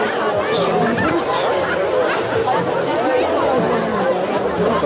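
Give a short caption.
Crowd chatter: many voices talking at once at a steady level, none clear enough to make out words.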